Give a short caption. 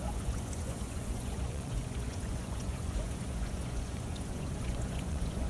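Steady low rumble of wind buffeting the microphone, over the wash of a flowing river.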